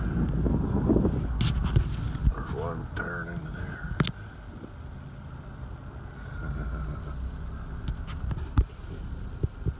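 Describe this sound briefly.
Inside a slowly moving car: a steady low engine and road hum, with scattered clicks and knocks.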